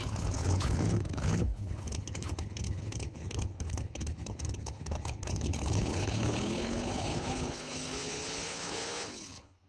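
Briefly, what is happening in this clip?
Nitrous-fed drag car engine making a full-throttle pass.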